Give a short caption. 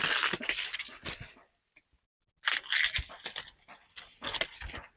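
Dry sugarcane leaves and stalks rustling and crackling in four separate bursts as a cane stalk is pulled down and broken by hand.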